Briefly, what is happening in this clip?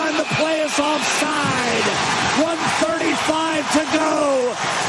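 Radio play-by-play commentary: a man calling the game excitedly at a raised pitch, without pause, over a steady wash of arena crowd noise.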